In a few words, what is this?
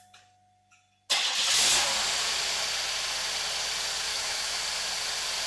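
car engine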